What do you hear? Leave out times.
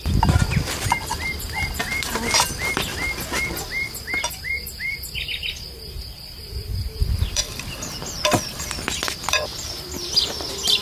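Rural outdoor ambience.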